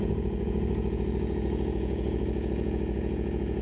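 Aprilia sportbike engine idling steadily at close range, with an even low pulse and no revving.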